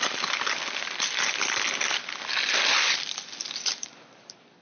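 Packaging crinkling and rustling in quick bursts as an item is pulled out and unwrapped by hand, dying away about four seconds in.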